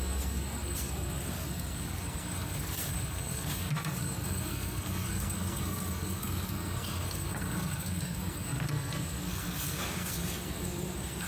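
Electric motor running with a steady low hum. Two brief thumps, one about four seconds in and another about nine seconds in.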